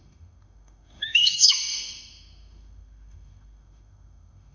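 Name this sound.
monkey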